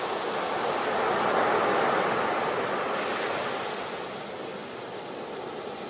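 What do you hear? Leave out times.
Ocean surf breaking on a beach.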